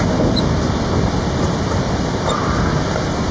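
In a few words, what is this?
bird chicks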